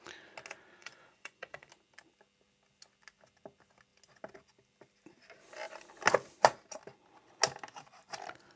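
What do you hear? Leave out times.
Hands handling a white plastic device case on a work mat: irregular clicks, taps and scrapes of plastic.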